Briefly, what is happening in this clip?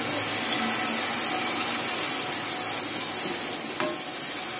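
Wooden spatula stirring grated coconut as it roasts in a non-stick pan over a medium flame: a steady scraping rustle.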